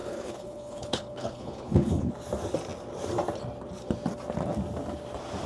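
Cardboard TV box being opened and its cardboard insert handled: rustling and scraping with a few light knocks and clicks, the loudest a dull bump about one and a half seconds in. A faint steady hum runs underneath.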